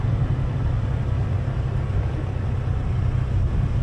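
A motor running steadily and loudly, heavy in the low end, with an even rushing noise over it, as when riding in a motor vehicle or boat.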